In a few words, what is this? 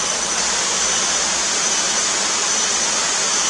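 bird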